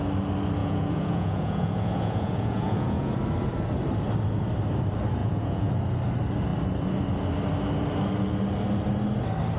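Motorcycle engine running steadily at road speed, heard from on the bike, with wind rushing over the microphone. The engine note shifts slightly a few times with the throttle.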